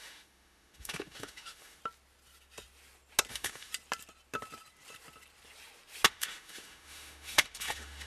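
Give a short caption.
Hatchet splitting kindling on a wooden chopping block.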